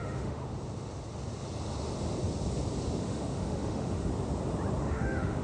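Ocean surf breaking on a sandy beach, a steady wash of waves that grows louder about one and a half seconds in as a wave comes in. Short high calls sound near the start and again near the end.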